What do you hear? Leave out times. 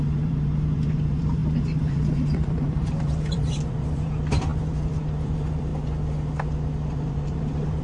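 Steady low hum of a bus heard from inside the passenger cabin, its engine drone holding one pitch.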